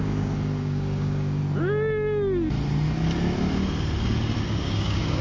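Motorcycle engine running steadily at road speed, heard from the rider's own bike with a steady rush of wind and road noise. About one and a half seconds in, a short tone rises and falls over the engine.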